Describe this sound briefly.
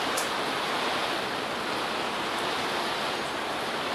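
Storm noise of heavy rain and wind.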